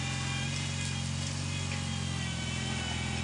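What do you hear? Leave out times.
Engine of a small loader-backhoe tractor running steadily as it works.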